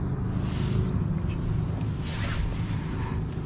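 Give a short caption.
Wind on the microphone and water lapping against a kayak hull, a steady low rumble.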